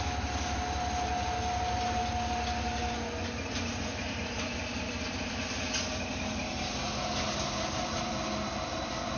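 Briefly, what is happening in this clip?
Diesel-hydraulic shunting locomotive (TGM4B) running under a steady low engine rumble as it moves a cut of hopper and tank wagons, with occasional sharp clicks of wheels over rail joints. A thin whine comes and goes over the rumble.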